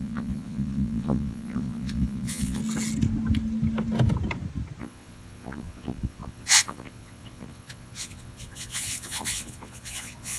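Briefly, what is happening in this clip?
Antique Cycloid Micromatic casting reel being cranked against a hooked crevalle jack, giving scattered scraping and clicking sounds.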